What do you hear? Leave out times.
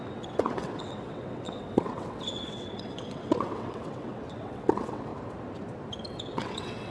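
Tennis rally on a hard court.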